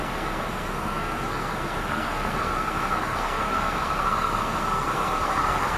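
A pair of DB class 294 diesel-hydraulic shunting locomotives running light towards the listener: a steady engine and rail rumble with a steady high whine on top, both getting slightly louder as they come closer.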